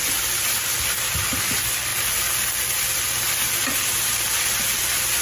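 Shredded chicken sizzling in a hot skillet on high heat while it is stirred and turned with a spatula, a steady frying hiss with a few soft scrapes and knocks of the spatula in the pan.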